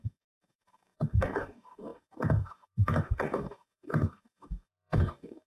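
Computer keyboard keys and mouse buttons clicking as a web address is copied, pasted into a browser and entered: about ten short, irregular taps.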